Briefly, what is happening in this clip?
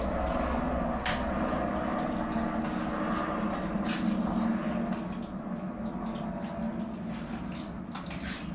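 Spoon stirring a pot of wet vegetable and bean casserole, the liquid sloshing, with occasional sharp knocks of the spoon against the pot.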